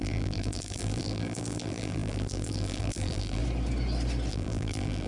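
Hands squeezing and stretching soft slime, with scattered small clicks and pops, over a steady low hum.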